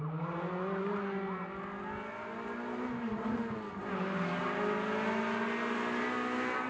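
Renault Clio hill-climb car's 2-litre engine under hard acceleration, revs climbing and dropping with each gear change as the car approaches and grows louder. Near the end the pitch dips sharply and climbs again as it comes close, then the sound cuts off suddenly.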